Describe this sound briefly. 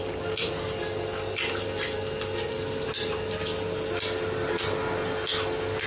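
Fingers mixing rice and curry on a stainless-steel plate: about a dozen small, sharp clicks of fingertips against the metal, spaced irregularly, over a steady low hum.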